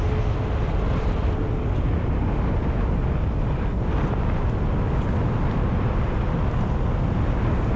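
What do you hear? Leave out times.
Wind buffeting the camera microphone, with tyre noise, as a mountain bike rolls quickly downhill on a paved road.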